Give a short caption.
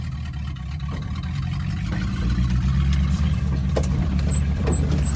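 A truck engine running, its speed rising and falling, heard from inside the cab of a 1953 International R-180 pickup under tow over rough ground. The old cab rattles and clanks.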